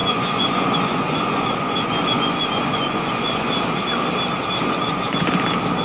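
Night-time chorus of calling insects: a short high chirp repeats about twice a second over a steady background trill and hiss, with a few faint clicks near the end.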